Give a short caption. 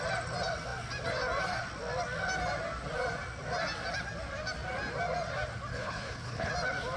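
A large flock of Canada geese on the water honking continuously, many calls overlapping into a noisy din.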